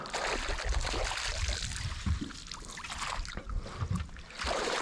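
Water splashing and trickling beside a small boat as a hooked smallmouth bass is played at the surface and a landing net is dipped in, with a few light knocks. The splashing gets louder near the end.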